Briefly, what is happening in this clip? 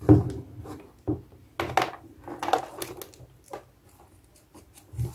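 Scattered small clicks, taps and rustles of hands handling a 3D-printed plastic printer carriage and its toothed belt and pulley, fitting the parts together.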